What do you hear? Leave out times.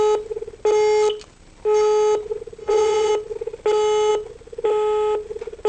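Telephone busy tone from a Siemens phone handset on a blocked call.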